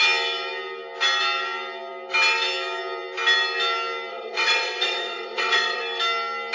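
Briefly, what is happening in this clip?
Three bronze church bells swinging together in a full peal: a 258 kg bell tuned about B-flat (Prešov foundry, 1925), a 112 kg bell about E and a 90 kg bell about E-flat.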